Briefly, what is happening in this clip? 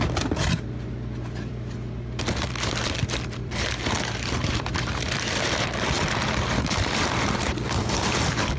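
Crumpled brown packing paper rustling and crinkling in bursts as hands dig through a shipping box.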